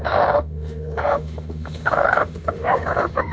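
Broody hen calling in about six short, harsh bursts as a hand reaches under her on the nest: the protest of a broody hen guarding her eggs.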